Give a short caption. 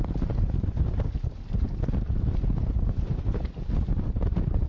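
Wind buffeting the camera's microphone.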